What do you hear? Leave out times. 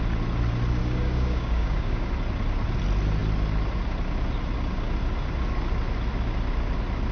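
Heavy dump trucks' diesel engines running under a constant roar of gusty wind on the microphone.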